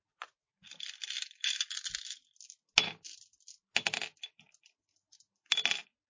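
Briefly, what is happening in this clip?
Metal spatulas scraping and clinking on a steel ice cream roll plate, in a run of short strokes and scrapes with pauses between, the metal ringing faintly.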